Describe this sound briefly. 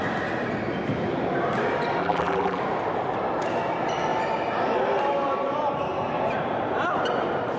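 Badminton rackets striking shuttlecocks, a string of sharp, irregular hits through the rallies, over the chatter of many voices in a large, echoing hall.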